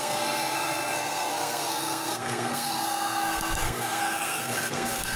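Benchtop disc sander running steadily while the edge of a small wooden handle blank is held against the abrasive disc and ground down to a marked line. A few short knocks come about two-thirds of the way through and again near the end.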